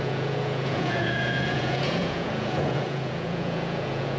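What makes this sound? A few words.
vehicle engine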